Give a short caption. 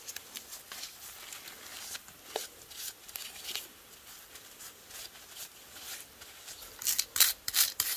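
A stiff brush scrubbing a rusty revolver cylinder fresh from an electrolysis bath, scouring off the loosened rust sludge.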